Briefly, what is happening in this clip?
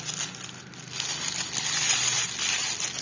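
Thin plastic bag crinkling as a bun is handled and lifted out of it, in two spells.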